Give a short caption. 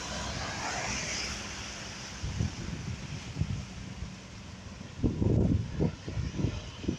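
Cars passing one after another on a wet road, tyres hissing through the water.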